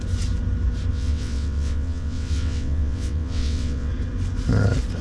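Shop towel rubbing over a steel gear from a Bafang M620 mid-drive motor, wiping off old grease in faint, uneven rustling strokes over a steady low hum. A short low sound near the end.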